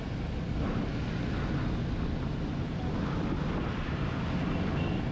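Wind buffeting the microphone while moving through traffic on a wet road, a steady rushing noise mixed with vehicle road noise. A steady horn-like tone cuts off just after the start.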